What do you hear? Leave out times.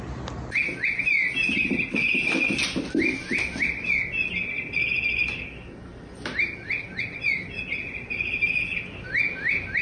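High bird-like chirping in quick repeated phrases of rapid sweeping notes.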